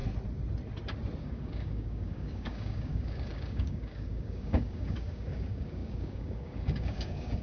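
Steady low rumble of a fishing boat, with scattered short knocks and clicks.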